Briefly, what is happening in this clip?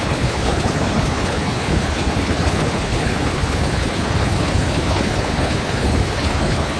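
Barron Falls in full flood: the steady, loud rush of a large volume of water pouring down the rock face into the gorge.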